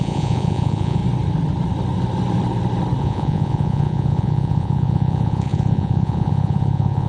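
Touring motorcycle engine running steadily at cruising speed, with wind rush, heard from the rider's seat.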